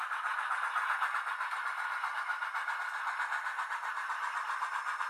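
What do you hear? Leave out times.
Soundtraxx Tsunami2 DCC sound decoders in HOn3 brass D&RGW K-36 and K-28 2-8-2 steam locomotive models playing steam-locomotive sound through their small speakers: rapid, even chuffing with a thin sound and no bass.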